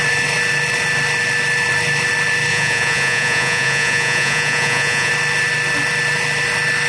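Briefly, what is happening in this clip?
Electric food processor motor running steadily with a whirring hum as its blade churns frozen strawberries and Greek yogurt.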